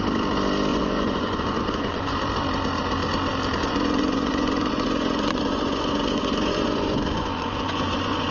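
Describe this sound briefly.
Dirt bike engine running at steady part-throttle while riding a gravel trail at about 15 mph.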